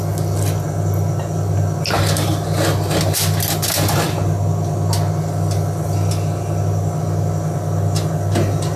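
Cooking oil heating in a pan for deep-frying: a few light ticks and crackles between about two and four seconds in, over a steady low hum.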